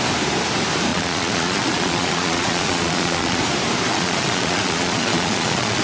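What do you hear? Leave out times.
Small waterfall cascading over rock.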